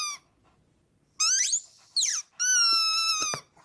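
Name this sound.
squeaky toy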